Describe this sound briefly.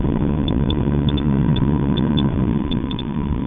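Low, fluctuating rumble of air buffeting and vibration on a balloon payload camera's microphone in flight, with a faint steady whine and scattered faint ticks.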